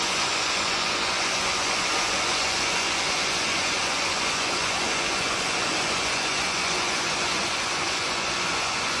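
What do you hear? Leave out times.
Steady wind rush and road noise of a motorcycle at about 80 km/h, heard through a helmet-mounted camera. Beneath it, the Honda ST1300 Pan European's V4 engine runs faintly.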